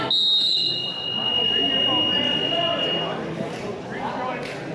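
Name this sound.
buzzer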